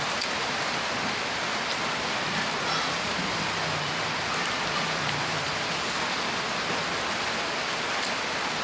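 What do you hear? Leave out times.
Steady, continuous rainfall, an even hiss of rain coming down, with a few brief sharp ticks now and then.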